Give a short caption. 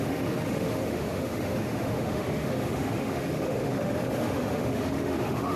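Steady murmur of a large crowd echoing in a big mosque hall, heard as a low continuous rumble with no single voice standing out.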